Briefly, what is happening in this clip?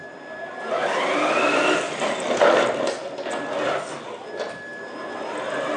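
Electric motor and gearbox of a HG P408 RC Humvee whining in several bursts of throttle, the pitch rising as it speeds up in each run, with short lulls between.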